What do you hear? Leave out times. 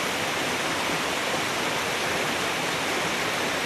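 Steady rush of flowing water, an even hiss with no breaks or changes.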